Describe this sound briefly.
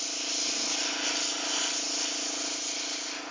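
Iwata Eclipse double-action airbrush spraying paint in a steady hiss, with a steady low hum underneath.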